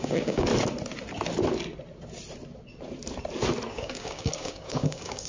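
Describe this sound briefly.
Plastic bubble wrap crinkling and tearing as it is pulled off a cardboard box.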